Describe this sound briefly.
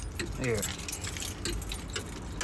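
Quick light clicks and jingling rattles of a person climbing into a car seat and handling things.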